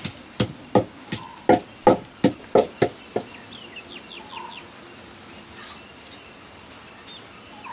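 Rapid chopping on a board, about three sharp strokes a second, stopping about three seconds in. After that, birds chirping faintly, with a couple of soft calls.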